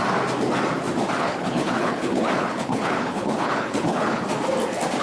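A horse's hoofbeats on the sand footing of an indoor riding arena, ridden around a jump, with a regular rhythm of about two strides a second.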